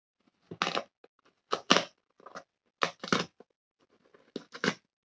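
Cardboard pull-tab tear strip being ripped along a small box, crackling in several short tearing bursts about a second apart.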